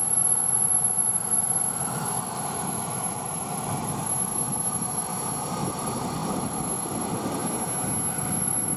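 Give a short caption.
Small model jet turbine engine running.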